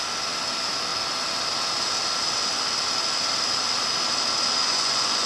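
Steady background hiss of an old tape recording, with a few faint steady high tones running through it.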